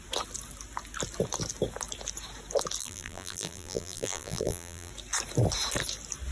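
A dog's mouth making faint, irregular wet smacks and clicks, licking and working its tongue and lips.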